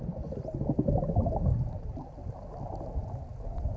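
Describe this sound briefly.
Underwater speargun shot.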